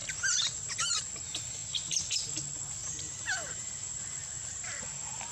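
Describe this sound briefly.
Baby macaque squealing in short, high, wavering cries.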